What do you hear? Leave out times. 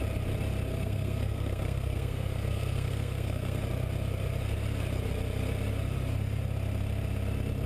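Motorcycle engine pulling uphill on a gravel road, heard from on the bike.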